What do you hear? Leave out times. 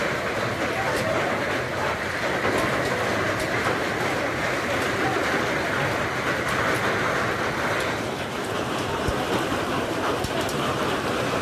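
A hailstorm: hailstones falling hard and striking the ground, bricks and surfaces. They make a dense, steady hiss full of sharp ticks from individual stones hitting.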